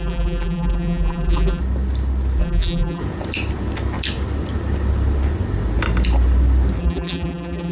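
Crisp leafy greens crackling a few times as they are torn and folded around a bite of steamed fish, over a low rumble that stops a little before the end.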